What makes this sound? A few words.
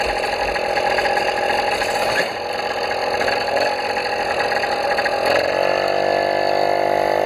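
motorized bicycle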